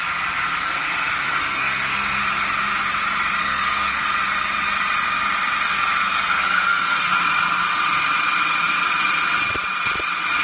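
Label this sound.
drill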